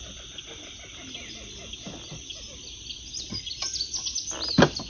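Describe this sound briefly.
Knocks and clunks of gear being handled on a utility vehicle's bed, several sharp ones spread through. Behind them runs a steady high-pitched insect chorus.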